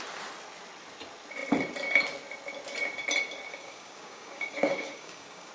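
A few clinks and knocks of small hard objects being handled on a worktable, coming about one and a half, two and a half and four and a half seconds in, several ringing briefly at the same high pitch.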